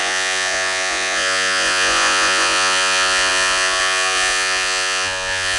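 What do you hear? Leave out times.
Small handheld hair dryer switched on and blowing steadily, a rush of air over a constant motor hum that shifts as it is moved around the head.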